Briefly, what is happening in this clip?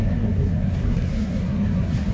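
Diesel passenger train running, heard from inside the carriage.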